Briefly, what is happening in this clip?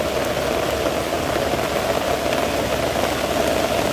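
Steady heavy rain falling, an even hiss with a few sharper drop taps early on.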